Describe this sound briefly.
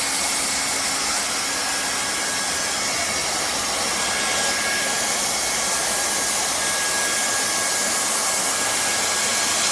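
Handheld hot-air plastic welding gun running, its blower giving a steady rushing hiss with a thin motor whine as it blows hot air for welding plastic.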